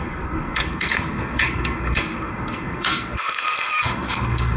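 Scattered short, sharp clicks and ticks of hand work as fasteners are undone and a motorcycle's side cover is worked loose.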